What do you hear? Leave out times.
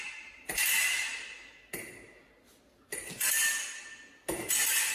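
Steel foil blades striking each other in a fencing lesson's parries and beats.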